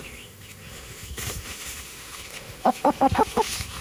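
A domestic hen, held in the hands for wing clipping, gives a quick run of about five clucks about three seconds in.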